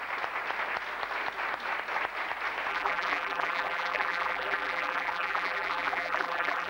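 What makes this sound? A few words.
applause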